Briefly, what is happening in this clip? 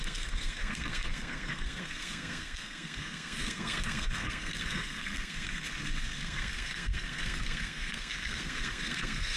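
Mountain bike riding along a wet dirt singletrack: a steady hiss of tyres rolling.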